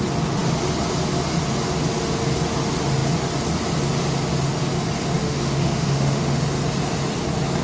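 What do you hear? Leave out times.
Industrial 120 kg drum coffee roaster running at full capacity: a loud, steady machine drone with a constant low hum, mixed with the rushing rattle of freshly roasted beans pouring from the drum into the cooling tray and being turned by the stirring arms.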